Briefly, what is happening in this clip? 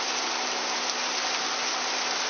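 Meyer forage wagon unloading chopped corn: its conveyor and beaters run steadily with a rain-like hiss of silage pouring out, over a steady engine drone.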